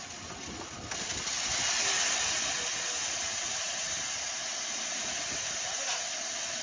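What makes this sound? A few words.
feed grinder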